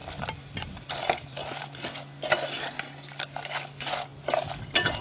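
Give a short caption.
A metal utensil stirring crab pieces in a pot of curry sauce, with repeated scrapes and clinks against the pot and the shells.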